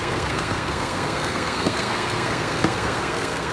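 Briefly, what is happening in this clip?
Bean and tomato sauce simmering in a frying pan, a steady bubbling, with a few soft clicks of a plastic potato masher against the pot as beans are mashed.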